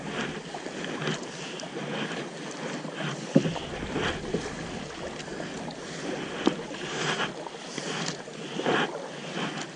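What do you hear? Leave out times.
A kayak moving through choppy river water: a steady rush of water with frequent irregular splashes against the boat and paddles. Wind rumbles on the microphone now and then.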